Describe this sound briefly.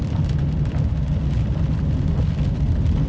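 Rain hitting a car's windshield and roof, heard from inside the moving car over a steady low rumble of road and engine noise.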